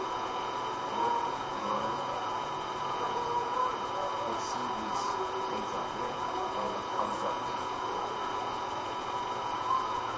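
Steady electrical hum and hiss with several fixed whining tones, under faint, indistinct background voices.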